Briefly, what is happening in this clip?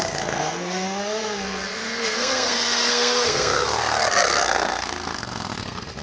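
Toyota GR Yaris Rally1 car's turbocharged engine revving hard on gravel, the pitch repeatedly climbing and dropping with gear changes and lifts over several passes, with gravel spraying from the tyres.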